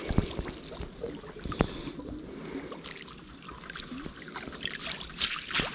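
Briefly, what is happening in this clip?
Water splashing and dripping in small, irregular splashes and drips over a faint steady trickle.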